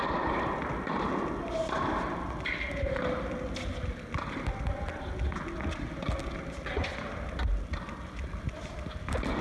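Tennis ball struck with a racket and bouncing on an indoor court: a series of sharp pops, roughly one a second, echoing in the hall.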